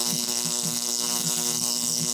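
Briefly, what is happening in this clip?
High-voltage electric arc buzzing and sizzling at the terminals of an AA battery, fed by a 12,000-volt supply, over a steady electrical hum.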